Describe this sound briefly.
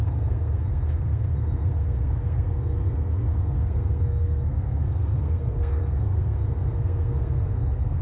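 In-flight cabin noise of an Airbus A321neo heard at a window seat: a loud, steady low rumble with a faint steady tone running above it.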